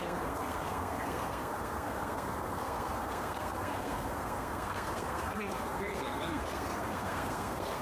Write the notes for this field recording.
The Drive Moor Crescent Moor Road South Rectory Road, The stillness of winter allotments, cold, wet, shades of brown, Passer-by chatter